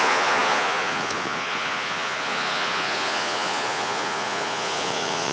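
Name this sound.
road traffic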